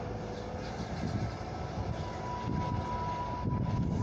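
Atlas road-rail excavator running on the railway track, its engine giving a steady low rumble. A thin steady tone comes in about halfway through, and the rumble grows louder and rougher near the end.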